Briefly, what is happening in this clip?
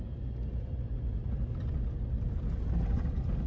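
Mitsubishi four-wheel drive under way, a steady low engine and road rumble heard from inside the cabin.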